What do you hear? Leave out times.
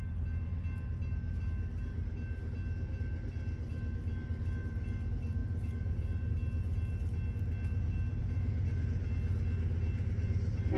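Approaching diesel freight train: a steady low rumble.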